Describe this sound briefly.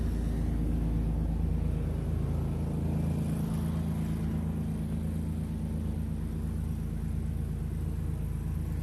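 A pressure-washing rig's engine running steadily at one unchanging speed.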